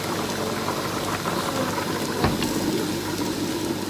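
A pot of water boiling with noodles in it: a steady bubbling hiss. One short knock sounds about halfway through.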